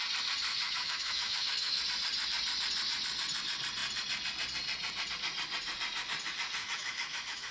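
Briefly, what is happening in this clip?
Sound decoder of a Hornby GWR 28xx 2-8-0 model steam locomotive playing steady, fast steam exhaust beats through a small 28 mm speaker in the tender, thin and without bass.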